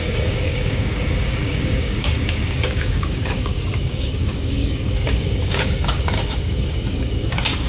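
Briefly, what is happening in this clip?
Hard plastic toy truck parts clicking and knocking as they are handled and turned over, in scattered irregular taps.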